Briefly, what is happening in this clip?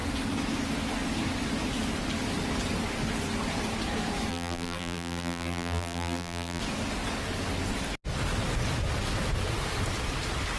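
Steady rain with low rumbles of thunder.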